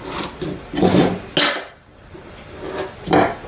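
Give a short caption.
Small plywood squares and a disc template handled on a wooden workbench: irregular knocks, taps and short scrapes as the pieces are set down, slid and picked up.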